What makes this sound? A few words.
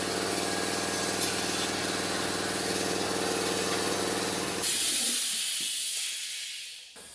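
electric motor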